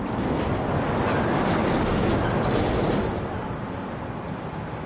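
JR West 115-series electric train rolling slowly over pointwork, its wheels clicking over rail joints; the running noise swells around the middle and then eases.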